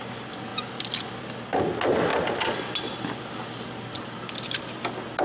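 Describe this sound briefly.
Clecos being set with cleco pliers into freshly drilled holes in a flaperon and its counterweight: clusters of sharp metallic clicks and rattles, in several bursts with short pauses between.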